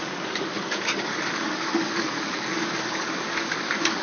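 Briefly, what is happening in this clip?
Aluminium food-tray foil crinkling in a few short, sharp crackles as it is pressed and folded around a downpipe joint, over a steady mechanical hum.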